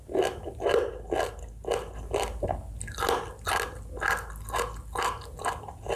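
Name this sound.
chewing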